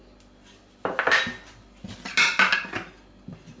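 Glass bowls knocking and clinking against each other and on a tiled worktop in two short clattering bursts, about a second in and again just past two seconds.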